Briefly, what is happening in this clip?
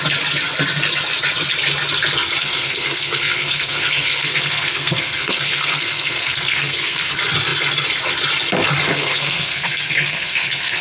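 Steady running, splashing water in a concrete fish tank.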